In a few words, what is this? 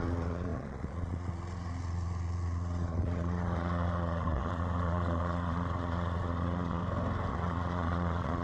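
lawn mower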